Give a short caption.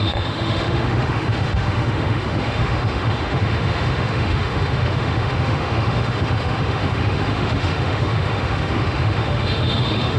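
Traffic-jam engine noise: a steady low rumble of idling engines, a Sinotruk diesel truck close by among many motorbikes.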